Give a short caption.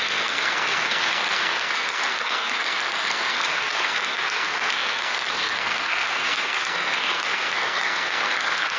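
Audience applause.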